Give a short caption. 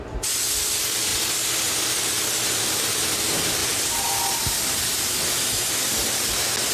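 Compressed-air gravity-feed paint spray gun spraying paint.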